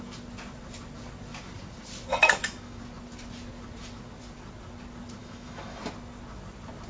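Metal cookware clanking: a loud ringing clatter of pot against pot or lid about two seconds in, then two lighter knocks near the end, over a steady low hum.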